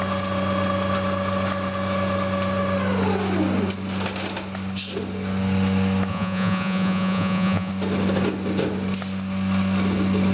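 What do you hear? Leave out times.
JBF KW 765 automatic yarn ball-winding machine: its winding drive runs up to speed with a rising whine, holds a steady whine.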